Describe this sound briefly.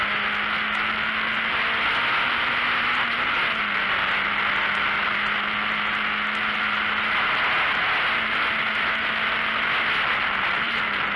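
VW Golf Mk1 race car's four-cylinder engine heard from inside the cabin at racing speed: a loud, hissy roar of engine, wind and road noise, with the engine note stepping down and climbing again several times through gear changes and lifts.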